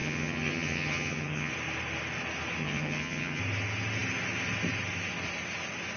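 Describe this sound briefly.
Garden hose spray nozzle hissing steadily as water sprays onto rose bushes.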